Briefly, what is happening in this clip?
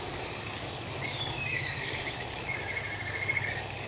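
Steady low rumble of distant road traffic.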